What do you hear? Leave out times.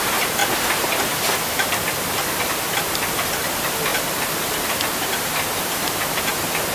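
German pendulum wall clock ticking steadily and faintly.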